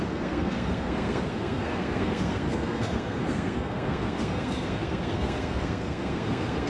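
Container freight train rolling past, its loaded flatcars' wheels on the rails making a steady low rumble with scattered clicks.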